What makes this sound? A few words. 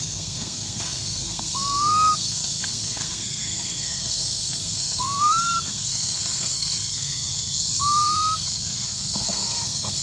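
monkey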